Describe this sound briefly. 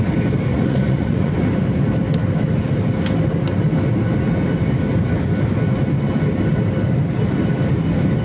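Steady jet engine and airflow noise inside an airliner cabin, heard from a window seat over the wing.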